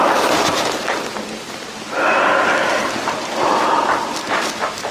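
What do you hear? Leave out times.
A person breathing out heavily, in three long, faint breaths.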